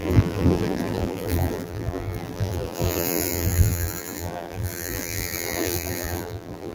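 Wind buffeting the microphone over sea surf washing against shore rocks, with two louder stretches of hissing wash near the middle.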